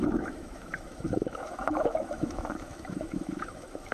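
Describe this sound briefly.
Seawater heard through a camera held underwater: muffled gurgling and sloshing that swells and fades irregularly, with no clear pattern.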